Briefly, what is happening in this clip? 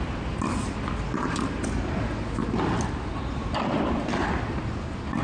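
Tennis balls struck with a racket and rebounding off a frontón's front wall and the wet court floor, with two balls kept in play at once.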